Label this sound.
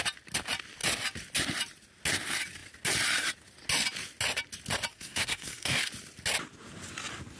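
snow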